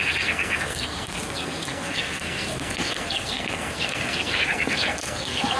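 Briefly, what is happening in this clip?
Short pulsed bleating calls from livestock repeat in the background, with a few small chirping calls, over close rustling as a donkey foal nuzzles the camera.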